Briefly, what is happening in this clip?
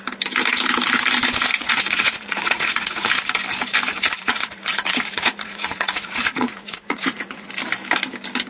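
Stiff clear plastic blister packaging being cut open and pried apart by hand: a busy run of crackling, crinkling and sharp clicks as the plastic shell bends and snaps, with a faint steady hum underneath.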